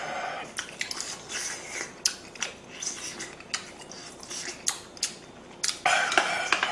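Close-miked chewing with wet mouth clicks and smacks, a person eating a mouthful of stew, with light clicks of utensils on dishes; louder and denser near the end.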